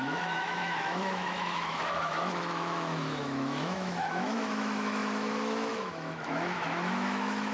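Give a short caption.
Drift car's engine held at high revs.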